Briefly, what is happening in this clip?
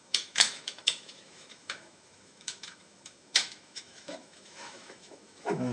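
Light ticks and sharp clicks of an electrical connector and its terminal block being handled and refitted on an engine wiring harness. The clicks are scattered.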